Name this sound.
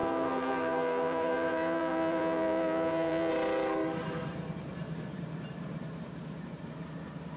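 train horn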